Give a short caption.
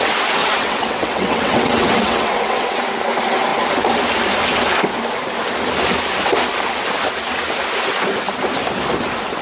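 Wind buffeting the microphone and water washing and splashing against the hull of a small sailing trimaran as it is launched and gets under way, with a few sharp knocks.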